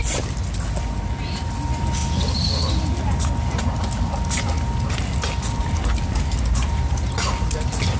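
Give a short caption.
A person and a leashed dog walking on a concrete sidewalk: a steady run of light clicks and taps from footsteps and the dog's claws on the pavement.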